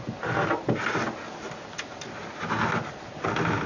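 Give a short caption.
Fabric rustling and a small hand tool rubbing over patchwork pieces as sewn seams are spread open and pressed flat by hand, in a few short scraping bursts.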